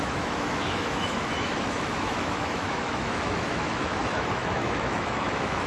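Steady road traffic noise: a continuous even rush of passing cars and vans.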